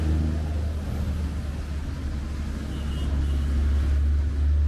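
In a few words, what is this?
vehicle engine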